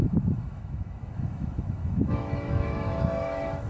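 Florida East Coast Railway diesel locomotive's air horn sounding one steady chord blast of about a second and a half, a little over two seconds in, over low rumbling and wind on the microphone.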